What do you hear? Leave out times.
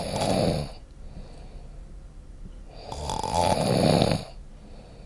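A man snoring.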